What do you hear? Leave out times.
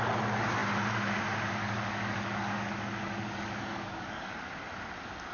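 Freight train cars rolling by steadily.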